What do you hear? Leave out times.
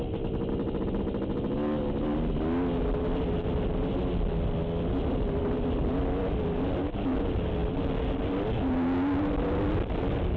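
Honda CR500 two-stroke dirt bike engine running hard at speed, its pitch rising and falling over and over as the throttle is worked and gears change.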